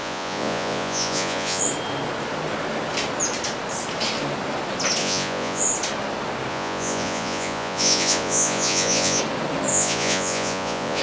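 Many rufous and Anna's hummingbirds chipping and squeaking at a feeder: short, high-pitched calls come in scattered clusters, busiest about seven and a half to ten and a half seconds in, over a steady hum of wings like a swarm of bees.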